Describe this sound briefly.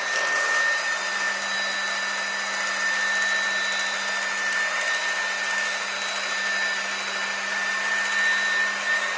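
Star-Light ASBC-2040WR cordless stick vacuum running steadily in its low power mode, a steady motor whine.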